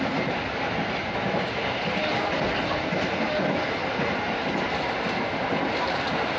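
Passenger train running at speed, heard from inside the coach: a steady rumble of wheels on rails with a few louder clacks and knocks over the rail joints.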